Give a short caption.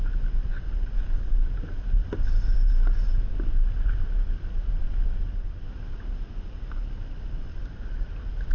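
Water sloshing around a plastic kayak with wind rumbling on the microphone, broken by three louder bursts of splashing as a hooked kahawai thrashes at the kayak's side.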